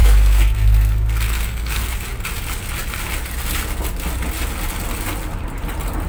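Crinkly plastic wrapper of a pack of kedi dili (ladyfinger) biscuits crackling and rustling as it is opened and the biscuits are slid out.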